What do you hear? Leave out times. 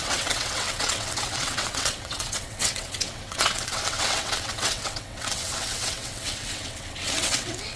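Plastic snack wrappers crinkling and rustling as packets are handled and taken off shop shelves, in scattered short crackles over a steady low hum.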